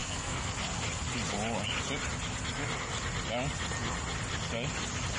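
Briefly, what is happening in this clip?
Pit bull whining a few times, with short rising-and-falling whimpers, over a steady low rumble.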